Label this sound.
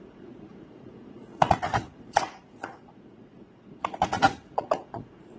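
knife cutting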